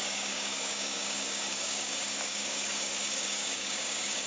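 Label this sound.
blender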